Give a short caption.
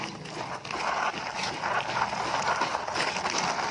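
Plastic toy dump truck pushed by hand over loose gravel.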